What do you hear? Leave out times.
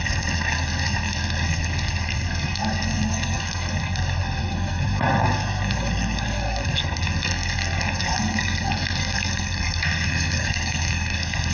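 Rice and onions sizzling in oil in a frying pan as raw rice is tipped in and stirred to toast.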